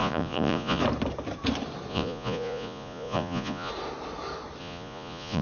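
The plastic lower cover under a Dacia Logan's front bumper is handled and pressed back onto its mounts, giving a series of sharp plastic knocks and clicks. The loudest comes about half a second in, and another strong one just before the end.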